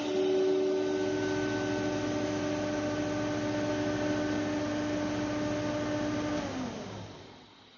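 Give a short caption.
Ingersoll Rand SSR EP15 15 HP rotary screw air compressor running loaded at about 116 psi, a steady hum of several held tones.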